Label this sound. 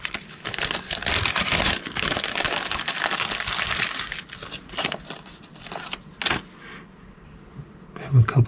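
plastic bag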